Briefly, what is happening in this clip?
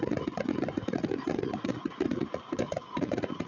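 Aerial fireworks display going off in a dense, rapid barrage of shell bursts and crackles.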